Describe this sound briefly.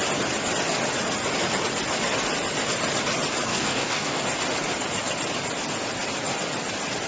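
Z-type bucket elevator running.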